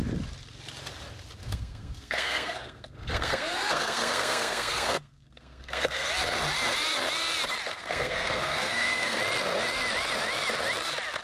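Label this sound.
chainsaw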